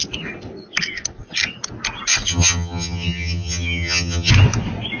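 Dr Otek MT-XR metal detector's head-unit bracket and shaft being handled and fitted together with a small bolt: a scatter of small clicks and taps, two sharper clicks about halfway through and a duller knock near the end.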